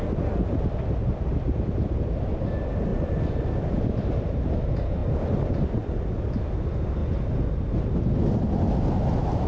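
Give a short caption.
Steady road and wind noise of a car driving, with wind on the microphone.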